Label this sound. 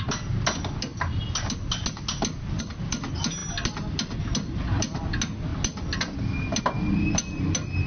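wrench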